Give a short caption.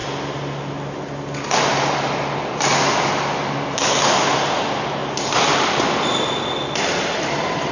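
Badminton rackets striking a shuttlecock back and forth in a rally, about a dozen sharp hits at uneven spacing, each ringing on in the large sports hall. A couple of brief high squeaks from shoes on the court floor come between them.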